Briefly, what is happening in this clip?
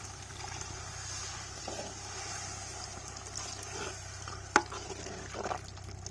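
Spiced onion-tomato masala sizzling in a large iron kadai while a perforated metal ladle stirs it, scraping and knocking against the pan.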